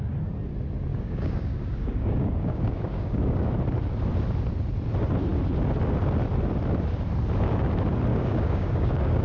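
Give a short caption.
Strong wind buffeting the microphone in steady gusts, over the low rumble of the off-road vehicle the camera rides on.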